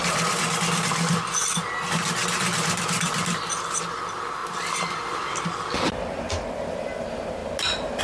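Wire balloon whisk beating whipped cream and melted chocolate by hand in a ceramic bowl, the wires rattling quickly against the bowl, busiest in the first half. A few sharp clinks follow, the loudest about seven and a half seconds in.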